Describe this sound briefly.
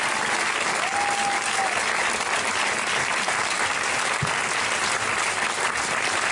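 Audience applauding steadily and loudly.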